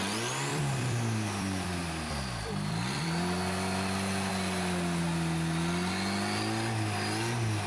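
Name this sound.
buggy engine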